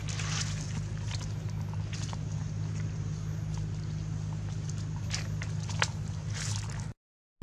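Dry fallen leaves rustling and crackling underfoot on dirt ground, over a steady low hum, with a couple of sharp clicks; the sound cuts out briefly near the end.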